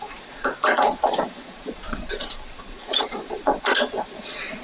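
A few faint, separate clicks and scrapes of a small screwdriver driving tiny screws into the hinge bracket of a die-cast model car's rear door.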